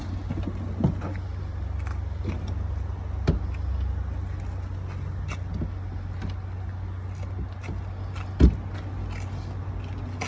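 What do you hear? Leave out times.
Scattered clicks and knocks of RV exterior hardware being handled over a steady low hum.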